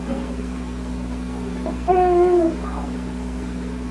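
A voice makes one short held 'ooh' about two seconds in, dipping at its end, then a softer brief sound follows. A steady low hum runs underneath.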